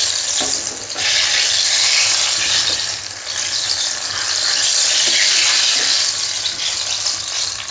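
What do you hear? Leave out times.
Eggplant slices deep-frying in hot oil in a wok, sizzling steadily as the cooked pieces are scooped out with a wire mesh skimmer and slotted spoon, with a few light knocks of the metal utensils.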